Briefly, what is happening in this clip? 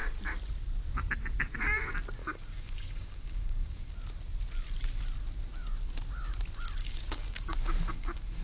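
Ducks quacking.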